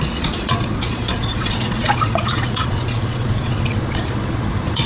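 Whisk stirring a cream sauce in a stainless steel saucepan: soft liquid swishing with scattered clicks of the whisk against the pan, and a couple of sharper clicks near the end.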